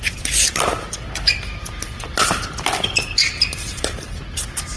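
Pickleball doubles rally: a series of sharp pocks from paddles striking the plastic ball and the ball bouncing on the hard court, at uneven gaps, the loudest about a second in, twice in quick succession near the middle, and once more a little later.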